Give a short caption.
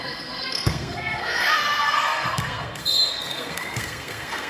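A volleyball being hit and bouncing on a wooden gym floor during a rally.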